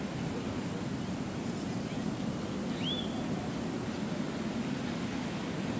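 Steady low outdoor background rumble, with one short bird chirp, rising then falling, about two and a half seconds in.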